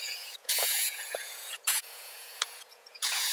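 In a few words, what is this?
spray paint can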